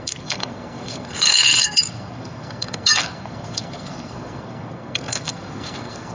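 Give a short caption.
Shards of a broken glass bottle clinking and scraping against each other and the concrete as they are picked up.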